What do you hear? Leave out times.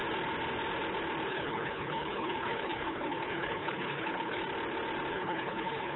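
Challenger Armoured Repair and Recovery Vehicle's Perkins Condor CV12 V12 diesel running steadily under way, with a steady high whine over the engine note.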